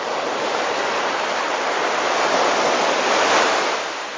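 Sea surf: a rush of breaking waves that swells for about three and a half seconds, then fades away.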